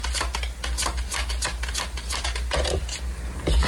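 A deck of oracle cards being shuffled by hand: faint, quick flicks and taps of cards, several a second and irregular, with a brief sliding swish near the end.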